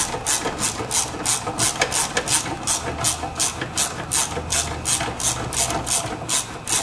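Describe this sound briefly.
Socket ratchet clicking in quick, even runs as it is worked back and forth, tightening the battery hold-down nut.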